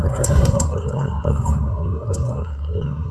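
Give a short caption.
City bus running, heard from inside the cabin.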